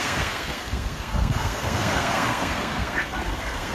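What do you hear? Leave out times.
Small waves breaking and washing up on a sandy beach, with wind buffeting the microphone.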